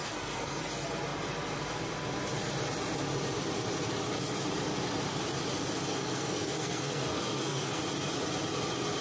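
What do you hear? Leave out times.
Band sawmill cutting lengthwise through a cempedak log to take off a wide slab. The blade makes a steady, loud sawing noise through the wood, with the machine's motor running underneath.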